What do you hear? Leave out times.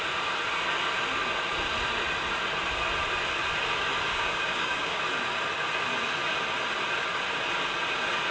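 NER Q6 0-8-0 steam locomotive standing, with a steady hiss of escaping steam.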